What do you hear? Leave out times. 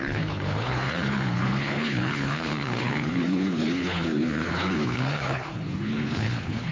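Motocross dirt bike engines revving hard and dropping off again and again, the pitch rising and falling with each burst of throttle.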